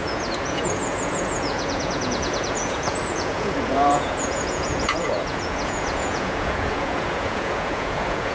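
A small bird singing quick, high, repeated-note trills over steady outdoor background noise, with one sharp click a little past the middle.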